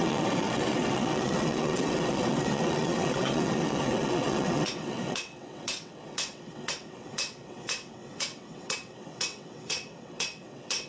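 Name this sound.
blacksmith hammer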